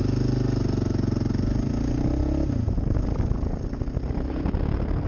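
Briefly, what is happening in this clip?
Motorcycle heard from the rider's helmet camera, with wind rushing over the microphone at speed.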